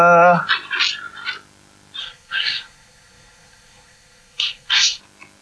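Felt-tip marker writing on paper: a few faint, short scratching strokes. Near the start a brief pitched, wavering note is louder than the strokes.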